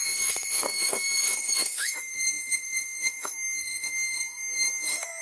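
Cordless oscillating multi-tool with a saw blade running with a steady high-pitched whine, and irregular short rasps and clicks as the blade cuts through the small wooden tabs holding CNC-routed cutting boards in their sheet.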